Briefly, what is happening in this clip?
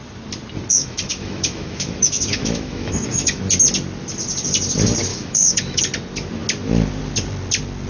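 Hummingbirds giving rapid, high-pitched chip and chatter calls, in irregular clusters of short notes.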